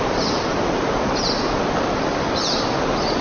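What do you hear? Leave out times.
Small birds chirping outdoors.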